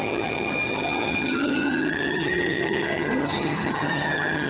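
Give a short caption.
Siemens S200 light rail car pulling in along an underground station platform: steady rumble of wheels on rail under the high whine of its electric traction drive.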